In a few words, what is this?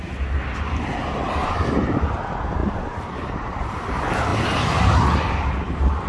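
wind noise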